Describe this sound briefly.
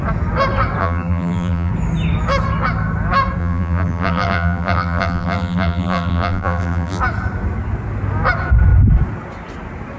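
Birds calling repeatedly in short, pitched calls over a steady low rumble.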